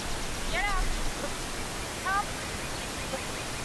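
A woman calling two short, high commands to her dog from across an agility field, one about a second in and one just after two seconds, over a steady outdoor hiss.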